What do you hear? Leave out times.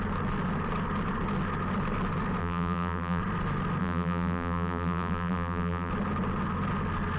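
Motorcycle engine running steadily at an even pitch while riding, heard close from a camera mounted on the bike.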